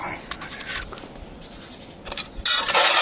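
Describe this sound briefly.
Small metal shovel scraping snow off a wooden feeder board, in about six bouts of rasping strokes with short pauses between.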